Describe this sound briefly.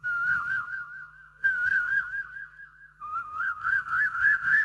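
A man imitating an Asian koel by whistling through cupped hands into a microphone. Five warbling whistled phrases come with short gaps, and the last one climbs steadily in pitch.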